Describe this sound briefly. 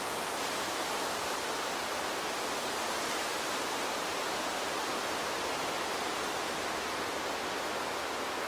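Wind blowing steadily through trees, an even rushing noise without distinct gusts.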